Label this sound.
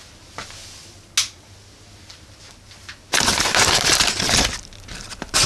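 plastic bag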